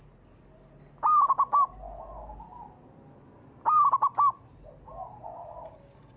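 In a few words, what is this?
dove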